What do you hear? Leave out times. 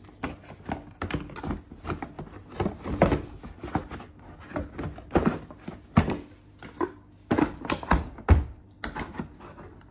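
Unpacking a Bosch PFS 5000 E paint sprayer: its hard plastic parts knock and click against each other and the cardboard box as they are handled, in irregular bursts with rustling of packaging in between.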